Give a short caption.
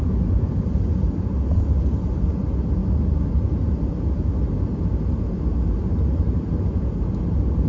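Car cabin noise while driving: a steady low rumble of tyres and engine on asphalt, heard from inside the car.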